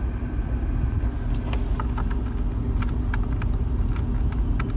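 Small sharp metal clicks and ticks, a screwdriver working on the dashboard display's mounting screws. They start about a second in and come irregularly, several to the second, over a steady low rumble.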